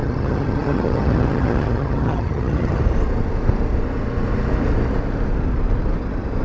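Strong wind buffeting the microphone: a loud, unsteady low rumble.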